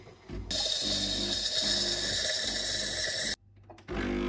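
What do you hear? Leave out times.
Home espresso machine in use: a few clicks and knocks of handling.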